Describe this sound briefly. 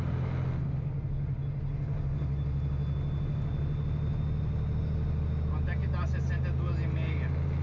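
Heavily loaded semi-truck's diesel engine running under load, heard inside the cab as a steady low drone.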